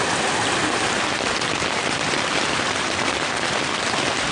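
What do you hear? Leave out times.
Steady rain falling, with many separate drops ticking on nearby surfaces.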